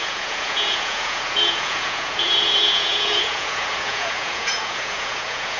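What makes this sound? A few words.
vehicle horn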